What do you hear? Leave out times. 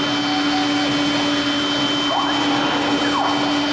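Multicam MG Series CNC router running.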